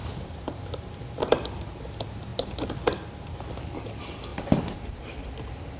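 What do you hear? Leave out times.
Handling noises while power-tool gear is being set up: scattered light clicks, taps and knocks over a faint steady hum. Neither the grinder nor the vacuum cleaner is running.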